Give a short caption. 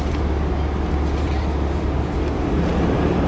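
Airbus A320 cabin noise in cruise: a steady, loud roar of engine and airflow, heaviest in the low rumble.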